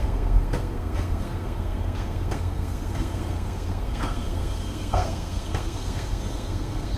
neoscenes: drippy faucet and clock
Dawes Point NSW, Australia